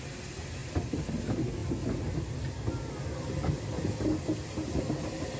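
Bulleid West Country class Pacific steam locomotive City of Wells running close by tender-first: a steady rumble, with irregular clanks and rattles of wheels on the rails starting about a second in.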